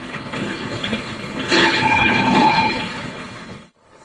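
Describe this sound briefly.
Railway wagon wheels squealing and screeching on the rails.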